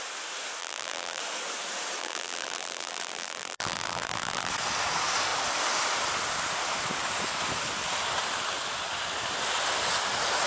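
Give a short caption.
Sea waves washing steadily against the shore, a continuous hiss of surf.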